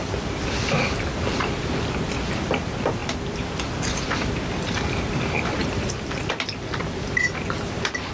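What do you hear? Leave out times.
Forks clinking and scraping against plates during a pasta meal, with many small irregular clicks and a few brief metallic pings.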